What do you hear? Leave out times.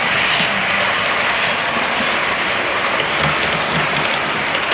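Model trains running on a layout: a steady rolling, whirring noise of metal wheels on track and small electric motors.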